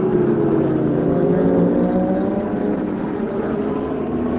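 Racing superbike engines at high revs, several at once, their pitch rising and falling as the bikes brake, accelerate and pass through the corners.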